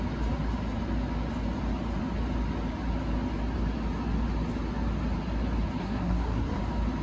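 Steady background hum and hiss with a low rumble, without distinct events.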